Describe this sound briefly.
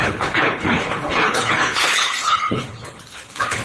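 Ceramic wall tiles being levered off a wall with a long steel bar: irregular cracks, clinks and scrapes as tiles break loose.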